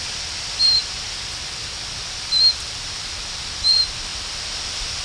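A small bird repeating a single short, high, thin call note three times, about every second and a half, over a faint steady hiss.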